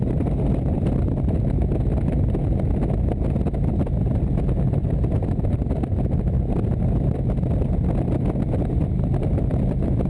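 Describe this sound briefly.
Indian motorcycle's V-twin engine running steadily at highway cruising speed, heard from the rider's seat with wind rush over the microphone.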